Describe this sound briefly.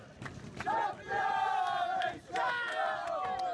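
A football team's celebration chant: a group of men chanting and singing together loudly on held notes.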